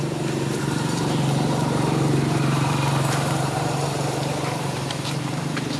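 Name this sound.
motor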